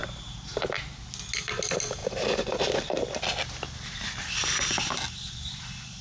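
A screwdriver backing screws out of a plastic air box lid, with irregular clicks and clinks of the tool and a loose screw on a metal workbench, then the hollow plastic lid lifted off and handled. The clatter dies down about four and a half seconds in, over a low steady hum.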